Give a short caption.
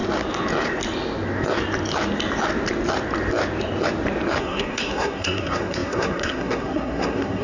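Close-miked chewing and mouth sounds of someone eating rice and mutton curry with her fingers: a steady run of small clicks and smacks.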